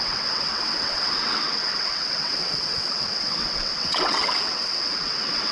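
A steady, high-pitched insect trill over faint water lapping, with one brief splash about two-thirds of the way in from a hooked smallmouth bass thrashing at the surface.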